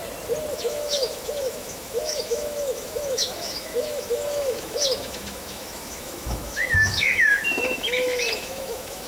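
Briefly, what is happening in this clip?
Birds calling. A long run of low, evenly repeated hooting notes trails off into occasional single notes, over a scatter of short high chirps.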